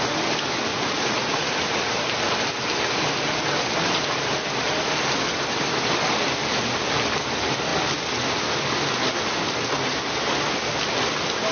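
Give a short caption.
Heavy hurricane rain pouring steadily onto a flooded patio and puddle: a dense, unbroken hiss of rain on water and pavement.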